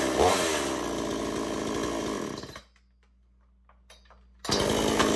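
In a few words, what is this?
chainsaw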